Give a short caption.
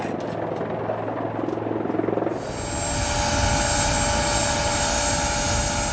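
Helicopter turbine engine running: a steady whine with several high, steady tones.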